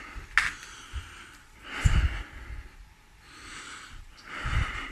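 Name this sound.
breathing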